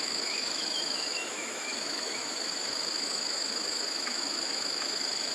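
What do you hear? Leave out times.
Insects trilling steadily in two high-pitched layers, one continuous and one in long pulses broken by short gaps, over a soft hiss.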